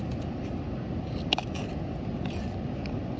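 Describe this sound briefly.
Hook knife cutting into the bowl of a butternut spoon: about half a dozen short scraping cuts, spread out, over a steady low rushing noise.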